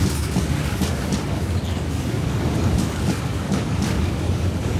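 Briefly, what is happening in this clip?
Coal hopper wagons of a long freight train rolling past close by: a steady low rumble from the wheels, with repeated clicks and knocks as the bogies run over the rail joints.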